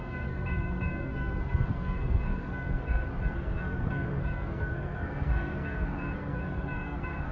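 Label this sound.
crossing bell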